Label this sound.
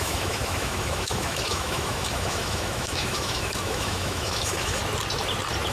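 chewing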